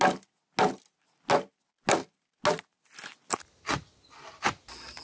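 Repeated sharp blows on a dry dead log: six loud cracks about every half-second, then a few weaker ones, as the wood splits and snaps in two. Steady cricket trilling comes in near the end.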